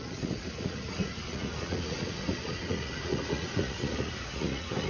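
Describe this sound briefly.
Reading & Northern 2102, a 4-8-4 steam locomotive, rolling slowly tender-first over the rails, its wheels clacking in a dense irregular run of low knocks, with a faint squeal above.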